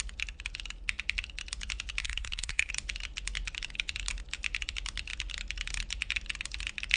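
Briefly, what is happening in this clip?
Continuous typing on a Bolsalice Alice-layout custom mechanical keyboard with lubed Corsa tactile switches, a full aluminium plate and NicePBT Vasilisa PBT keycaps: a dense run of keystroke clacks.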